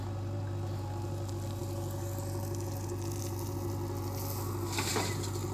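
JCB 3DX backhoe loader's diesel engine running steadily. About five seconds in there is a short rush as the bucket dumps soil into the truck bed.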